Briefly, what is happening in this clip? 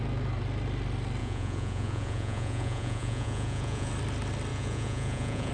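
ATV (four-wheeler) engine running steadily as the quad is ridden along at an even speed.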